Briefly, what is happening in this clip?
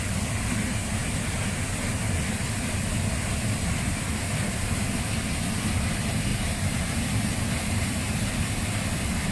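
Waterfall pouring over boulders into a plunge pool: a steady, unbroken rush of falling water, heavy in the low end.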